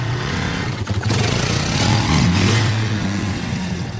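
Sport ATV's engine revving as the quad pulls away in gear and accelerates, its pitch climbing and then stepping down as the rider shifts up. The sound fades near the end as the quad moves away.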